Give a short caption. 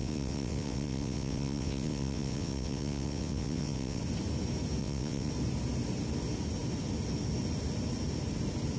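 Cabin noise inside an ATR 72-600 turboprop on landing approach, heard from the front row beside the propeller. The Pratt & Whitney PW127M engine and six-blade propeller drone steadily.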